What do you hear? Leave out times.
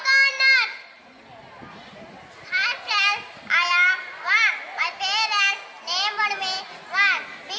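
A child speaking into a microphone in short, quick phrases.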